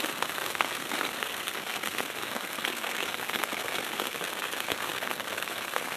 The rain knocks on the roof of the tent, White Sea, Russia - The rain knocks on the roof of the tent
The rain knocks on the roof of the tent.
Стук дождя по крыше палатки.